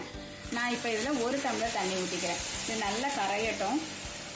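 Jaggery melting in water in a non-stick pan on the stove, giving a steady sizzling hiss that starts about a second in as it heats toward a boil.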